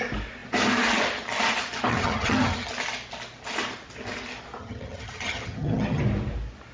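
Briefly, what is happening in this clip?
Handling noise close to the microphone: irregular rustling with light knocks and clinks of small items being picked up and put down.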